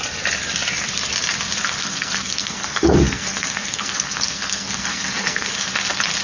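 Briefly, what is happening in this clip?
Stone mortar and pestle pounding and grinding chopped green peppers in quick, dense knocks, thinning out to scattered knocks and clicks.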